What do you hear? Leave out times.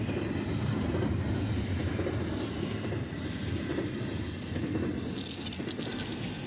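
Double-stack intermodal container cars of a BNSF freight train rolling past: a steady rumble and clatter of steel wheels on rail.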